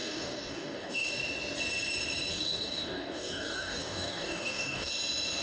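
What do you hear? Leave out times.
Metro train approaching through the tunnel and pulling into the station, its wheels squealing on the rails in several high, steady tones over a rumble that grows louder as it arrives.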